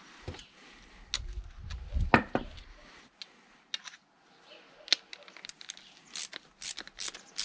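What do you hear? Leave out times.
Metal parts of a BMW starter motor being handled and fitted by hand.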